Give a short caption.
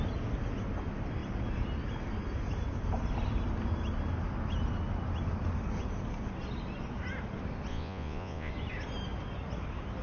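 Outdoor ambience: a steady low rumble with scattered short bird calls.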